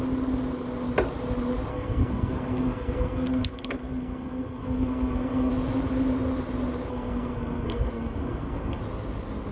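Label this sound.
e-bike motor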